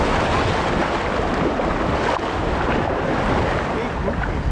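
Wind buffeting the microphone over small waves washing and lapping in shallow surf, a steady rushing noise with a low rumble.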